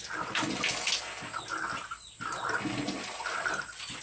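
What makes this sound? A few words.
water splashing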